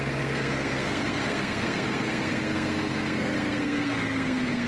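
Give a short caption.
Light aircraft's piston engine and propeller running steadily.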